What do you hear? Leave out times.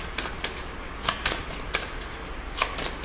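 A deck of tarot cards being shuffled hand over hand: a run of quick, irregular card flicks and slaps.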